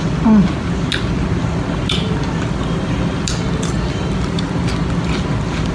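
Close-up eating sounds of a person biting and chewing raw cucumber slices: a few sharp, crisp clicks of bites and mouth noises. There is a brief falling "mm" about half a second in, over a steady low hum.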